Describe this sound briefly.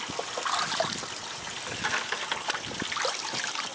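Seawater running into a lobster holding tank, trickling and gushing, with irregular small splashes as a hand moves among the lobsters in the water.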